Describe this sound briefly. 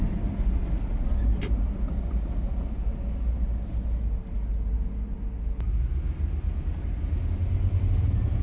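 Car driving on a city street, heard from inside the cabin: a steady low rumble of engine and tyres, its pitch shifting as the car speeds up and slows.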